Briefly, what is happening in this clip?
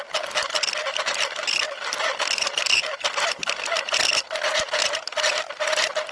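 Steel being cut on an improvised turning rig: the workpiece turns against a cutting tool, giving a steady metallic scraping with a fast chatter and a held pitched note.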